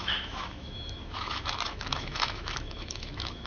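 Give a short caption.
Dog eating dry kibble from a plastic bowl: kibble rattling against the bowl and crunching between its teeth.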